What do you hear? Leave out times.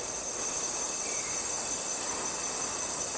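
A steady, high-pitched chorus of insects in a late-summer meadow, with a couple of faint clicks.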